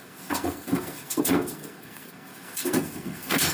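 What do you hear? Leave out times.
A young Savannah cat's paws and body knocking and scrabbling against the sides and floor of an empty bathtub as it spins chasing its tail.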